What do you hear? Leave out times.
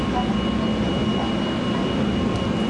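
Electric train running, heard from inside the car.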